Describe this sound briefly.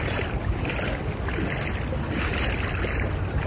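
Steps wading through shallow floodwater, splashing irregularly, with wind rumbling on the microphone.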